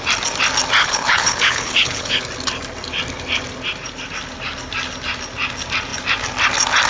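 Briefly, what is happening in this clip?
A 1950s toy electric steam train running on metal sectional track.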